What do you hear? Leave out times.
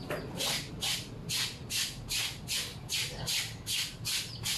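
Clothes being scrubbed by hand in a washtub.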